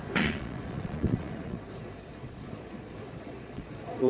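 A golf iron striking a ball off a driving-range mat: one sharp, crisp click less than half a second in, over steady wind noise.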